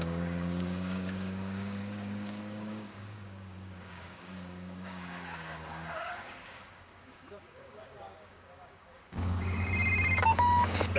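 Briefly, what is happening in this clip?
A rally car's engine revving hard through a slalom, its pitch repeatedly rising and falling as the driver accelerates and lifts between gates.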